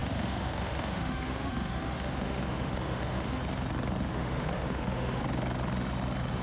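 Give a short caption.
Bell 430 twin-turbine helicopter running on the helipad with its rotor turning before lift-off: a steady, loud, rapid beat of the rotor blades over a broad rush, with a thin high turbine whine above.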